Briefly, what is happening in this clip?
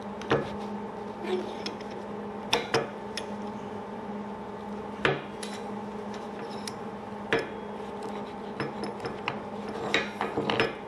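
Scattered sharp metal taps and clinks, a dozen or so at uneven intervals, as a hand tool strikes and handles steel parts clamped in a bench vise. A steady electrical hum runs underneath.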